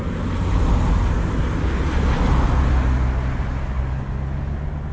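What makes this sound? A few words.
vehicle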